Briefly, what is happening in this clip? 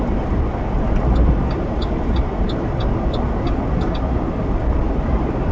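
Steady low vehicle rumble.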